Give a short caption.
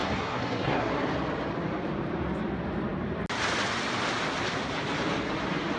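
Formations of military aerobatic jets flying low overhead with a steady, loud jet roar.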